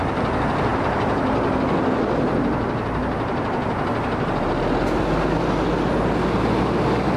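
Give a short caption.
Daewoo city bus's diesel engine pulling away from a stop, its note rising as it accelerates through the gears, over steady street traffic noise.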